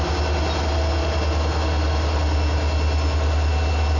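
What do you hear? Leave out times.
Three EMD SD40-series diesel locomotives (two SD40-3s and an SD40-2), with 16-cylinder 645 two-stroke engines, running past slowly at close range.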